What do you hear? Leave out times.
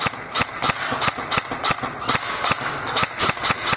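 Airsoft guns firing.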